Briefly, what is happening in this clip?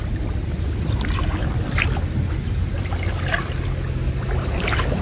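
Wind rumbling on the microphone, with scattered splashes and drips of water as a cast net is handled while wading.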